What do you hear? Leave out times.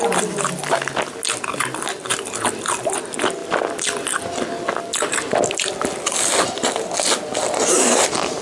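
Close-miked crunching and chewing of crisp fried food, mainly Mughlai paratha. There are many small sharp crackles as pieces are torn and bitten, in irregular runs throughout.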